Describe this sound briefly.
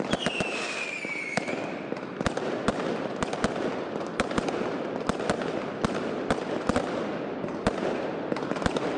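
Consumer firework batteries firing a rapid, continuous salvo: many sharp bangs of launches and bursting shots over a constant crackling.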